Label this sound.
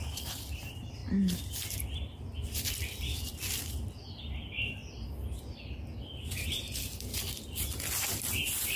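leaf rustling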